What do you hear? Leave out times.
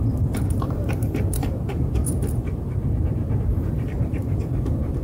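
Belgian Malinois panting, with light metallic clinks of a chain training collar being handled and fitted around its neck.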